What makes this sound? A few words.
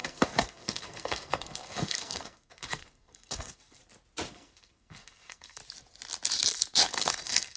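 foil wrapper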